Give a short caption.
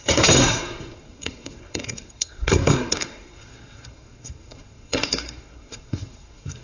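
Workshop clamps being loosened and lifted off a wooden bending mold and set down on the bench: irregular knocks and clatter.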